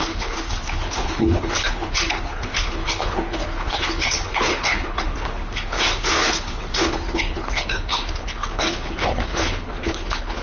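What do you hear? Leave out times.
Close-up eating sounds: chopsticks clicking and tapping against ceramic and glass bowls, with noodles slurped.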